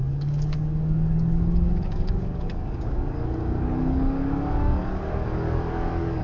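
A Mercury Grand Marquis 4.6-litre V8, fitted with AP Xlerator mufflers and Walker dual exhaust pipes, pulling hard under throttle, heard inside the cabin with the windows up. The exhaust note climbs in pitch as the car accelerates, over steady road rumble. The note is subtle but clearly not stock.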